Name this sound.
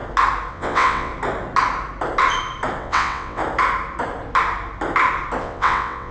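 table tennis ball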